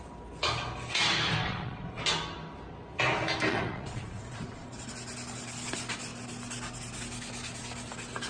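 A few short hisses from a trigger spray bottle of WD-40, wetting 600-grit wet/dry sandpaper, the loudest about a second in. Then steady hand rubbing as a metal body-hammer face is wet-sanded on the paper.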